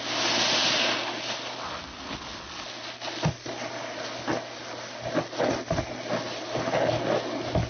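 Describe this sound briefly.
Yellow sponge soaked in thick soap lather, squeezed and kneaded by hand.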